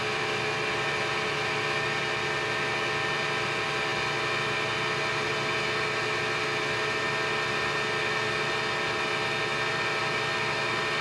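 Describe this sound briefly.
Speedboat engine running at steady cruising speed, heard from inside the boat's cabin.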